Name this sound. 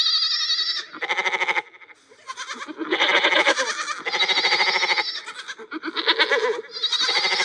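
goat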